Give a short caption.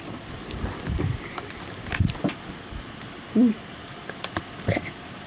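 A laptop with a built-in webcam being handled and turned around: scattered clicks and knocks of hands on the casing and keys.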